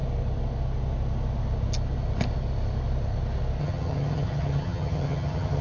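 Luxaire variable-speed outdoor air-conditioning unit running steadily, compressor and condenser fan ramped up to full cooling, as a low, even hum. The system is low on refrigerant charge. Two light clicks come about two seconds in.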